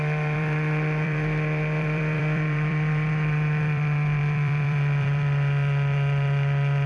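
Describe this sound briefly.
DLE-20, a 20 cc single-cylinder two-stroke gasoline engine, running in flight on an RC aerobatic plane, heard close up from a camera on the airframe. It runs at part throttle.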